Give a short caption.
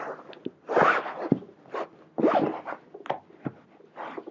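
Red plush upholstery fabric and foam rubbing and scraping as a padded armrest cover is pushed and worked down into a sofa armrest by hand.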